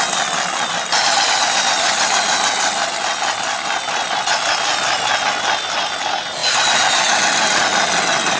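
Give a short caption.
Small electric motor of a toy police car whirring steadily as its wheels drive through shallow water. The sound breaks off abruptly several times.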